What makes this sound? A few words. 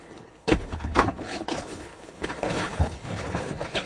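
van door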